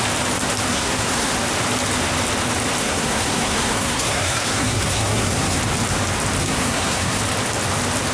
Sound effects > Natural elements and explosions
Rain (moderate)
Moderate rain and some thunder in the back. Recorded in springtime in the north of Italy
thunderstorm, field-recording, rain, nature